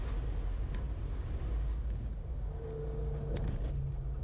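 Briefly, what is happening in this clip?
Ferrari engine and road noise heard from inside the moving car's cabin: a steady low rumble.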